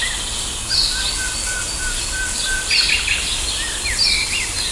Beermannstr., Alt-Treptow, Berlin - man watering garden, ambience
garden area between Beermanstr. and S-bahn tracks. this area will vanish in a few years because of the planned A100 motorway.
(SD702 DPA4060)